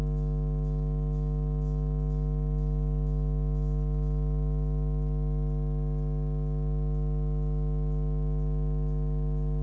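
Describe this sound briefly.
A steady electrical hum, a low tone with a stack of overtones above it, unchanging in pitch and level throughout.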